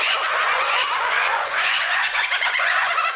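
A last short telephone busy-tone beep as the call cuts off, then a dense chorus of many overlapping short chirping animal calls filling the rest.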